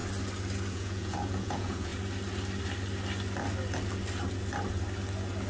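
Chicken and onions in a flour-and-milk sauce sizzling gently in a nonstick pan while a spatula stirs through it, with a few short scrapes against the pan; the sauce is beginning to thicken. A steady low hum runs underneath.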